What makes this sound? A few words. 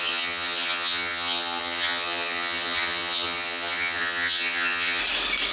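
stones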